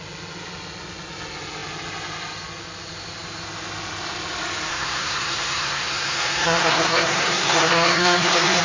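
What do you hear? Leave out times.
Quadcopter's four DYS D4215 650kv brushless motors spinning 10-inch propellers, a buzzing whine with its pitch wavering up and down as the throttle changes.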